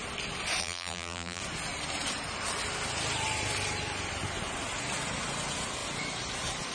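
Outdoor traffic noise with a motor vehicle passing, swelling and easing off around the middle. A brief rustle of newspapers being handled comes just before the start and again about half a second in.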